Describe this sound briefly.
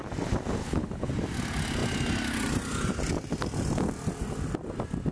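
Wind rumbling on the microphone.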